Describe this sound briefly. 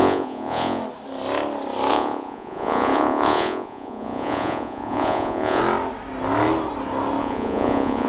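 A V8 engine revving hard during a burnout, its pitch swinging up and down over and over as the throttle is worked.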